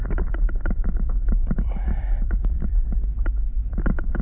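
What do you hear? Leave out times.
Muffled underwater sound picked up by a GoPro in its waterproof housing as it is moved along a hull on a pole: a steady low rumble of water with dense crackling clicks.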